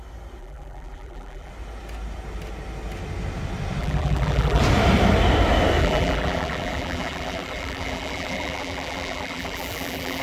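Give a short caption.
GBRF Class 66 diesel freight locomotive 66763.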